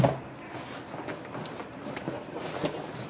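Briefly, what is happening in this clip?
Boxes of candy and packaging handled in a cardboard shipping box: a few knocks and thuds as boxes are moved and set down.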